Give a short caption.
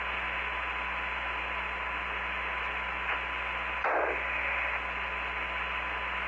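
Open channel of the Apollo 15 air-to-ground radio link.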